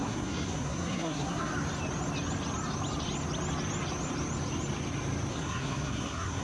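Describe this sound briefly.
Outdoor ambience of birds and insects: a steady high insect drone with short runs of rapid ticking that come and go several times, scattered short bird chirps and calls, over a steady low rumble.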